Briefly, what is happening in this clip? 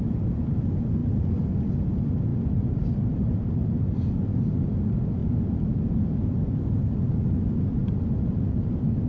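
Steady low rumble of airflow and engines inside the cabin of an Airbus A330-300, heard at a window seat over the wing during the descent.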